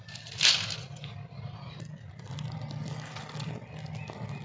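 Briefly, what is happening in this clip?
Open fire of dry palm fronds and sticks burning, crackling with many small pops and a few louder sharp snaps, over a low uneven rumble.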